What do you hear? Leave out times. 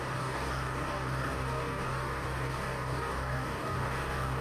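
Heavy diesel engine of road-paving machinery running steadily, a constant low drone that does not change.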